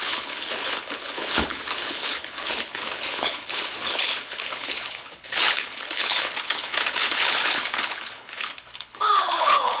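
Paper wrapping crinkling and rustling as a gift is unwrapped, with sharp clicks and clatters of loose pieces inside: the item has arrived broken. About nine seconds in comes a short disappointed groan that falls in pitch.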